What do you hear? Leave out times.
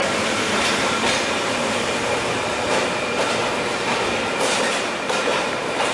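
Tramcar passing close by on the Trieste–Opicina line, its wheels clacking irregularly over the rail joints, with a steady whine and thin squeal from the running gear.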